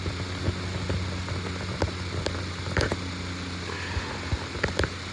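A handful of sharp metal clicks and knocks from handling the jackhammer's chisel bit while trying to seat it in the tool, over a steady low hum.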